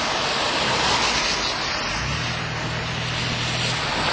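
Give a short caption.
Gusty wind rushing across the microphone, swelling and easing in several waves.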